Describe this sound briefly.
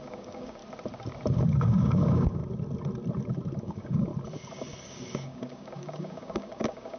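A scuba diver breathing underwater through a regulator.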